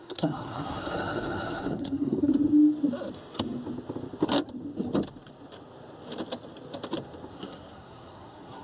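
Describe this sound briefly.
Volkswagen Gol G3 being started.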